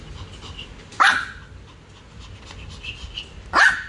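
Pomeranian giving two sharp barks, about two and a half seconds apart, barking for a plush toy held in front of it.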